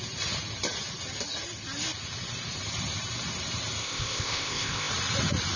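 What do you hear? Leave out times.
Grated carrot frying in hot ghee in a kadai: a loud, steady sizzle.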